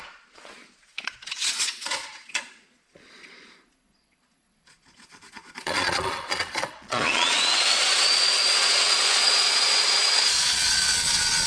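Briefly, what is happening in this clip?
Sliding wet tile saw cutting wood-look porcelain tile.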